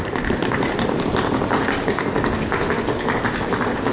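Outdoor background noise in a pedestrian shopping street, with the faint footsteps of someone walking.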